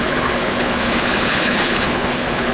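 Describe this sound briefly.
Steady whooshing of an electric fan running.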